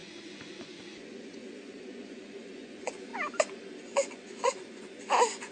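Newborn baby making a run of short, high little whimpers and squeaks, starting about two and a half seconds in. These are sleep noises, which the mother takes for him dreaming. A steady low hum runs underneath.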